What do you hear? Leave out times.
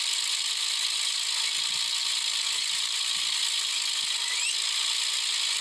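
Fiat 480 tractor's three-cylinder diesel running under load while the tractor is stuck in the soil, a steady, high-pitched mechanical noise.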